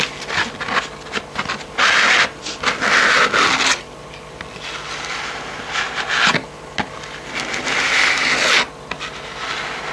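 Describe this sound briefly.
Tarot cards handled close to the microphone: cards slid and drawn off the deck and their faces and edges rubbed and scratched by long fingernails.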